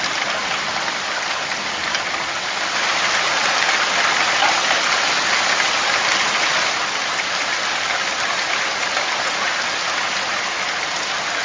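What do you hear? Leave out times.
Steady rain falling on a window and roof, a dense even patter of drops.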